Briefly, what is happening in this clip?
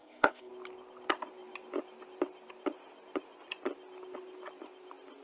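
Dry clay being chewed.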